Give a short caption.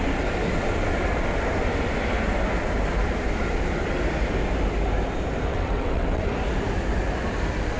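Steady low rumbling background noise inside a shopping mall, an unbroken hum and hiss with no distinct events.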